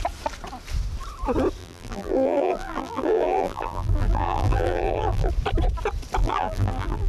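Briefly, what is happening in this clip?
A flock of backyard chickens clucking as they crowd together and peck at heads of lettuce.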